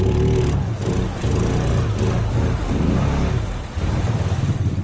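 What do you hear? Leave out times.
Honda 520 ATV's single-cylinder engine running steadily as it wades through deep creek water, its note rising and falling at times.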